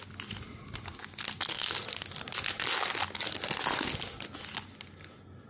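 Crinkling rustles of a trading-card pack being handled: cards and their wrapper rubbing together, light at first, then louder for a couple of seconds before stopping about a second before the end.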